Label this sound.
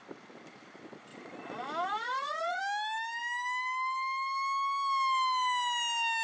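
fire engine siren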